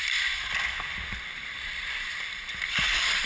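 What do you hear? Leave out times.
Ice hockey skates scraping and carving across the ice during play, heard close up from the wearer's helmet camera, with harder scrapes coming in surges.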